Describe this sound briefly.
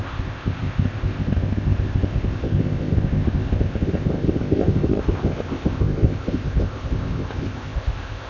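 12-inch shutter-type exhaust fan running steadily, its air rushing out with an uneven low rumble as the blast buffets the microphone.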